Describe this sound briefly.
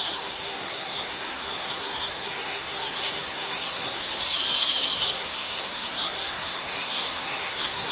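A small bird singing.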